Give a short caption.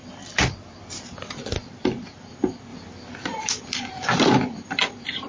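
Irregular plastic clicks and knocks of a phone's snap-on back cover being pried off and the opened handset being handled.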